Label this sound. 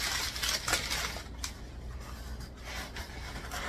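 packing paper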